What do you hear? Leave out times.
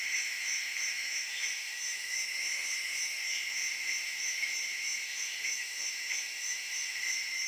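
Night chorus of insects in a Central African rainforest: a dense, steady shrill trill with a pulsing higher note and scattered short chirps.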